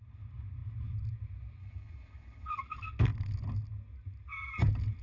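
Low, steady rumble of a car with its engine running in stopped traffic. It is broken twice, about a second and a half apart, by a short high tone followed by a sharp, loud knock.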